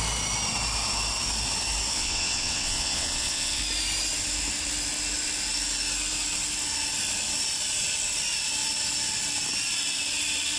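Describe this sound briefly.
Volitation 9053 coaxial RC helicopter's small electric motors whining and its rotor blades buzzing in flight, the pitch wavering up and down as the throttle changes.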